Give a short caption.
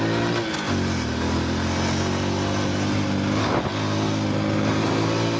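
Honda Super Cub C125's single-cylinder four-stroke engine and exhaust on the move: it pulls away, its pitch climbing and dropping back at each of three gear changes.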